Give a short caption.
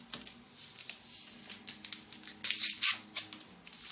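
Small paper stevia sweetener sachets being handled and opened.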